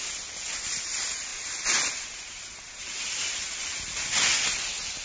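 Ripe rice stalks being cut by hand with a sickle: a rasping swish with each stroke, twice about two and a half seconds apart, over a steady rustle of dry straw.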